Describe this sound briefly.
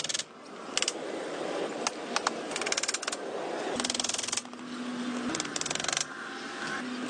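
A metal blade knocking on round wooden slices as they are fixed on as roof shingles: irregular sharp knocks.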